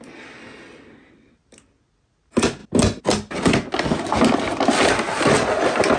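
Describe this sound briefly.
Toy packaging and plastic pieces being handled during an unboxing.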